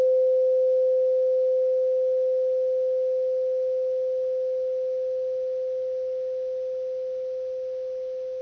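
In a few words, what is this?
chimes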